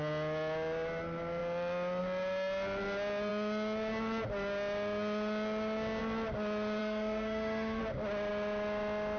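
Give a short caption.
Race car engine heard from inside the cockpit.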